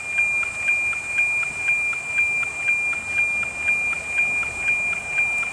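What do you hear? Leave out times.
NOAA 19 weather satellite's APT image signal, demodulated by an SDR receiver.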